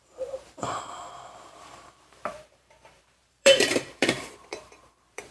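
A porcelain soup spoon clinking lightly against a small ceramic bowl as soup is stirred and sipped, with a louder short noise about three and a half seconds in.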